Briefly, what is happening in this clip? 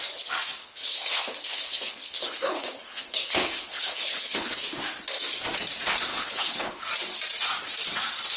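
French bulldog vocalizing in excited play, with whines and yips, while it pushes a large ball around. Many short clicks and knocks run through it.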